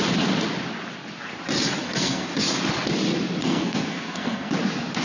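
Strikes smacking into Thai pads and mitts: one hard hit at the start, then a quick irregular run of sharp slaps from about one and a half seconds in, each with a short echo from a large hall.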